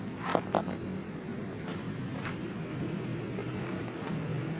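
Handling noise: a few short clicks and scrapes, the sharpest about half a second in, over a steady low hum.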